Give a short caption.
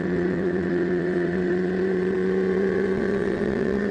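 Sport motorcycle engine heard onboard at track speed, with wind rushing past.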